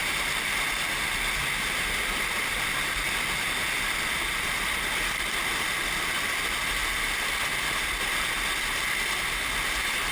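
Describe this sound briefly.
White-water rapids rushing and churning around boulders in a rocky riverbed, a steady rush of water heard close up.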